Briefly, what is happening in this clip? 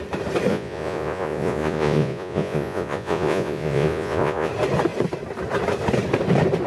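Freight cars rolling directly over a microphone set between the rails: a loud steady rumble of steel wheels on rail, with a steady hum and many irregular clicks and knocks as the wheels pass over.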